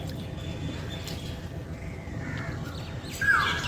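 An Asian koel calling: a loud, clear whistled call about three and a half seconds in, over faint outdoor background with other small birds.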